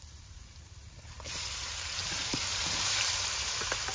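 Marinated chicken frying in hot coconut oil and spice masala in a pan: after a quiet start, a loud, steady sizzle begins about a second in, with a few light clicks.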